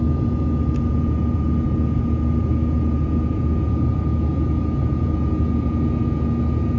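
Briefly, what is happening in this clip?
Cabin noise of a Boeing 737-800 in the climb after takeoff: its CFM56-7B turbofan engines run steadily, a dense low rumble with a constant whine above it.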